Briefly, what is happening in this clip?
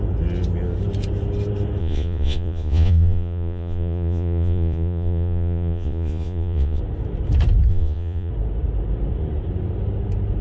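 Steady road and engine noise inside a car's cabin while driving on a wet road.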